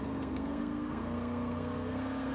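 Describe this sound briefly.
Formula Offroad competition buggy's V8 engine revving hard, its pitch rising and falling again and again as the throttle is worked through the run.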